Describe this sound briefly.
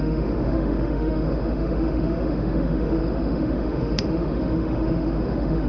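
Steady mechanical hum of ventilation running.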